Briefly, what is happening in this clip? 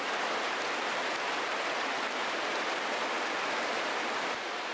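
Heavy rain pouring steadily, a dense even hiss.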